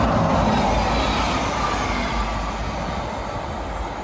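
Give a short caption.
SJ electric locomotive hauling passenger coaches passing through the station.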